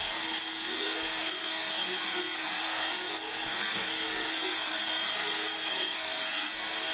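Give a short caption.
Corded vacuum cleaner running steadily as it is pushed back and forth across a wood floor. Its motor holds a constant whine over the rush of air.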